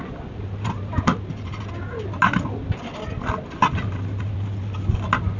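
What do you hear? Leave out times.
A few light, separate taps and clicks as a galvanised steel hollow section and a marker pen are handled and set down on a board.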